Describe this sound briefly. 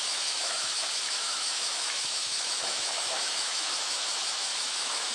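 Pool water splashing and sloshing as a polar bear wrestles with floating blue plastic drums, with small knocks against the drums.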